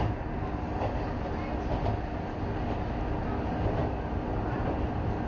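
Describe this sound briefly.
Cabin noise inside a diesel railbus running along the line: a steady rumble of engine and wheels with a constant hum, and now and then a faint click of the wheels over rail joints.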